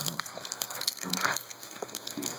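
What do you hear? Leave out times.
Small dogs growling in play while tugging at a plush toy.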